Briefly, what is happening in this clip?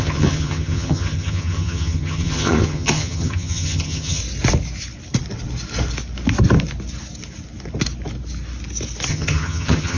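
Soft reformed cornstarch blocks, dusted with holi powder, being crushed and squeezed by hand: an irregular run of soft crunches and crumbling.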